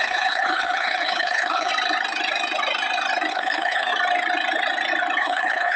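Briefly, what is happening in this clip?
Garden tractor engine running steadily under load while its front-mounted snowblower throws snow.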